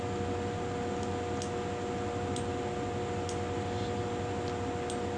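A steady hum with a few faint, sharp clicks spread irregularly through it, from clicking on the computer while editing.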